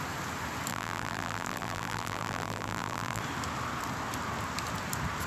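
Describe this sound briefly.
Wood campfire crackling, with scattered small pops over a steady hiss.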